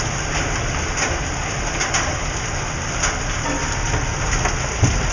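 Heavy rain pouring steadily onto flooded ground, a constant even hiss with a few sharper ticks of drops or hailstones striking.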